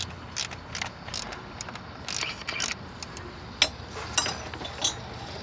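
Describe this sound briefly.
Socket ratchet clicking in short, irregular runs as the timing belt tensioner bolt is tightened.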